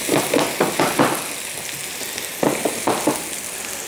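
Fried potatoes with bacon and onions sizzling in a hot frying pan, with a utensil knocking against the pan in quick strokes, about four a second, for the first second or so. After a short gap, three more knocks come about three seconds in.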